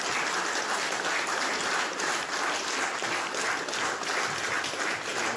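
Audience applauding: many people clapping steadily together.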